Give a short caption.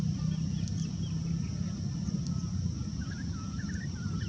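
Steady low outdoor rumble with a faint high hiss, and a few faint brief chirps and clicks.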